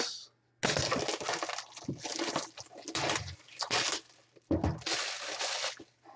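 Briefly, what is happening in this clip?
Plastic shrink-wrap being torn and crinkled off a collectibles box.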